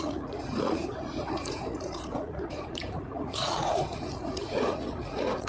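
Close-up chewing and crunching of crispy battered fried potatoes, taken by hand and bitten, with sharp crunches at irregular spacing about once a second.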